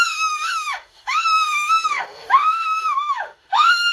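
A young boy screaming: four long, high-pitched screams in a row, about a second each, each rising and then falling away in pitch.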